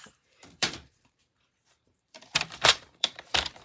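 Sharp clicks and knocks of a paper trimmer and cardstock being handled as a sheet of designer paper is set into the trimmer for a cut: one click, then a quick run of about five sharp clicks near the end.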